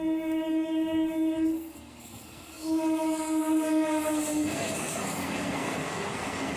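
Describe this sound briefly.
Electric multiple-unit suburban train sounding its horn in two long blasts.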